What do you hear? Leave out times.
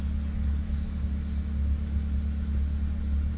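A steady low engine rumble with a constant hum.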